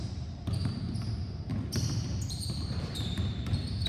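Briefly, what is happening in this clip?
Several basketballs being dribbled on a hardwood gym floor, with uneven, overlapping bounces that echo through the hall, and short high squeaks of sneakers on the floor now and then.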